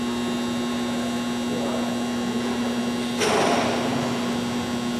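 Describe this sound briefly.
Steady electrical mains hum.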